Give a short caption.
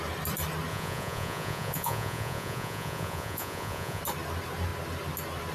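Computer mouse buttons clicking: about ten sharp clicks, some in quick pairs, over a low steady hum.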